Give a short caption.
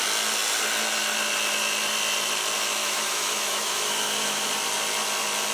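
Corded jigsaw running at a steady speed as its blade cross-cuts a clamped plywood board across the grain.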